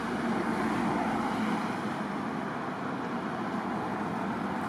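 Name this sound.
road traffic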